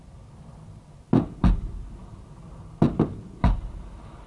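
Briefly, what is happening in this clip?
Fireworks going off from the shoot site: about two dozen sharp bangs at irregular intervals, sometimes two close together, each trailing off briefly.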